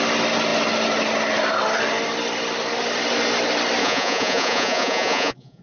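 Countertop blender motor running steadily as it blends a liquid lemon mousse mixture, with a brief surge about one and a half seconds in; it cuts off suddenly near the end.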